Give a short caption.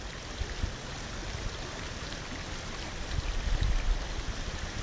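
Mountain stream rushing over rock.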